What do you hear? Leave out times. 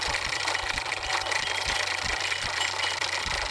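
Holmes pedestal fan running: a loud, steady rushing whir of the motor and blades, with an uneven low rumble under it.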